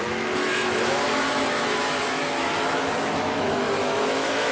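Two drag-racing cars launching side by side at wide-open throttle. Engine pitch sweeps up sharply at the start, then both engines run hard and steady as they pull away down the strip.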